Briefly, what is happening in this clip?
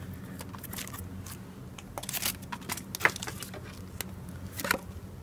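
Plastic food packaging rustling and clicking as hands rummage through rubbish in a bin, with sharp clicks now and then. A steady low hum runs underneath.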